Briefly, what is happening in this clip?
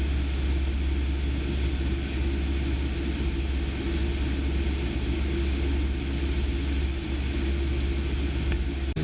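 Single-engine light aircraft's piston engine and propeller droning steadily, heard inside the cockpit in flight.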